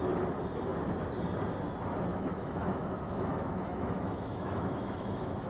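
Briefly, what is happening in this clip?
Steady, even rumble of a moving escalator and the echoing metro-station hall around it, with no distinct knocks or calls.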